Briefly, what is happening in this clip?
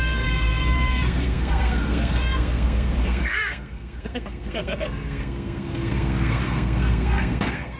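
Boat engine running with a steady low drone beneath many people's voices shouting and chattering across the water.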